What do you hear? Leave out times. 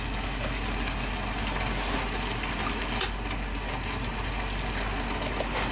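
A pan of prawns and cream simmering and sizzling on a gas hob, the cream just added, with a steady bubbling hiss.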